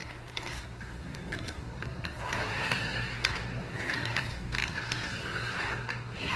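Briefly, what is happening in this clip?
Dried sea cucumbers clicking and clattering against one another and the hard tabletop as a hand picks through the pile, a string of short dry knocks.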